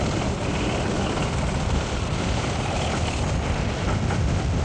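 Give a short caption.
Steady rush and rumble of a moving passenger train heard from an open carriage window: wheels running on the track, with wind across the microphone.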